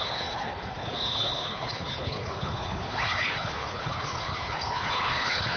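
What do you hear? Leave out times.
Volleyball rally in a large hall: ball hits and bounces.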